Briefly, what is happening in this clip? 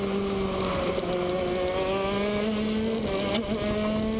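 Shifter kart's two-stroke engine at racing speed, its revs climbing and dropping again and again as it accelerates out of and brakes into corners.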